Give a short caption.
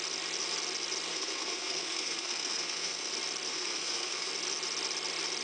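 Bosch PWS angle grinder running steadily, its wheel grinding a hardened steel ball screw as it turns in a small lathe's chuck. The grinding makes a continuous high hiss over a steady hum.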